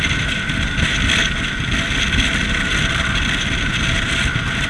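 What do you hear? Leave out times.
Riding on a Vespa GTS Super Sport 125 scooter: its single-cylinder four-stroke engine drones steadily under heavy wind rumble on the microphone.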